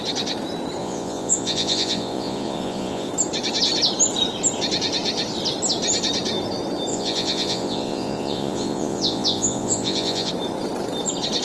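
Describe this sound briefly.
Small songbirds calling, with many short, high chirps and trills coming in bursts, over a steady low background rumble.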